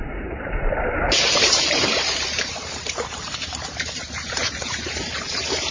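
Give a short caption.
Water splashing as a large speared fish thrashes in shallow river water, with a low rumble underneath.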